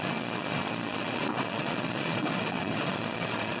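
Steady hum of a running shop heater, with a few light taps in the middle.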